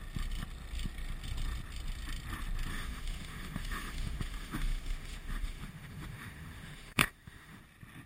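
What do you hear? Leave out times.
Wind rumble on the microphone and bicycle tyre noise as a road bike rolls across a steel truss bridge, partly on its open steel-grate deck.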